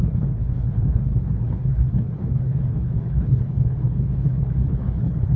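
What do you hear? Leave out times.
Car driving, heard from inside the cabin: a steady low rumble of engine and tyres on the road.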